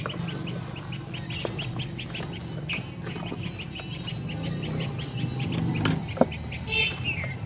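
Cow being milked by hand: milk squirting in quick alternating streams into a steel bucket, about four to five squirts a second, with a sharp knock about six seconds in.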